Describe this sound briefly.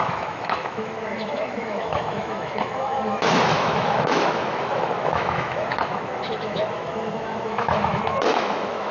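Aerial fireworks shells bursting overhead.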